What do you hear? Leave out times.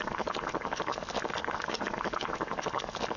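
Water boiling, a steady, unchanging bubbling.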